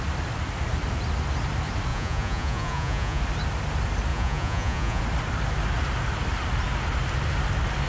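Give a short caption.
Steady low outdoor rumble with a faint hiss, and a few faint, brief bird chirps.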